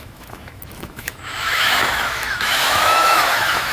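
Makita 18V LXT brushless cordless 9-inch drywall sander running with its pad in the air: the motor comes up gently over about half a second a little over a second in, as its soft start works, runs steadily with a faint high whine, and dies down just before the end.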